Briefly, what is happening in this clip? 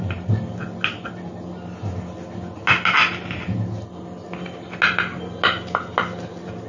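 A knife cutting through a baked cheese-topped bread pie in a ceramic baking dish: short scraping strokes through the crust, with clicks of the blade against the dish. The strokes come in several separate bursts.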